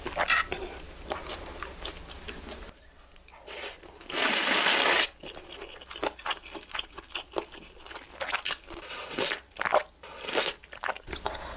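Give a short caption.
Close-miked mukbang eating sounds.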